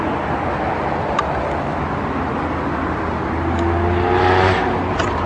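Steady road traffic with a car driving by, its engine note swelling and rising slightly from about three seconds in, then dropping away. A single sharp click comes about a second in.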